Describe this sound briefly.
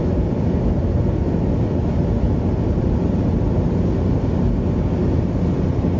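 Steady road and engine noise heard inside a car's cabin while driving at speed, a low, even rumble.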